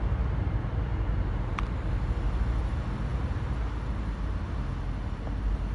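Steady low rumble of a train on the line, with one faint short click about one and a half seconds in.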